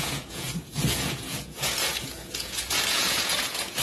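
Wrapping paper rustling and crinkling as it is handled over a cardboard box, with a knock about a second in.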